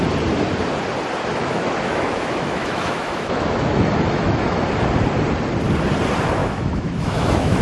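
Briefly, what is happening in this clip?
Surf washing and breaking on the shore, a steady rush of waves with wind buffeting the microphone.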